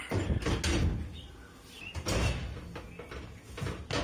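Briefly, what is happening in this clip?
A series of knocks and clatters of metal kitchenware, about half a dozen.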